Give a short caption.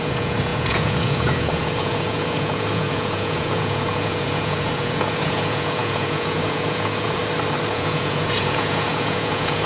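Batter-coated cauliflower pieces deep-frying in hot oil in an aluminium kadai.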